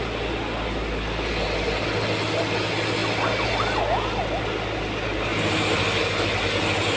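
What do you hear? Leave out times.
Steady engine and tyre-on-road noise heard from inside a vehicle's cabin while driving on an expressway, a constant low hum under road rumble.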